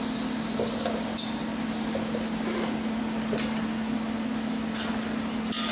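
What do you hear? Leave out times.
MIG welding arc crackling and hissing as a steel part is welded, over a steady low hum.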